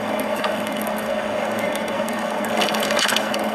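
Light clicks of metal parts being handled, then a short clatter about two and a half seconds in, as the gear pump head and its bolts are fitted loosely onto the motor. A steady low hum runs underneath.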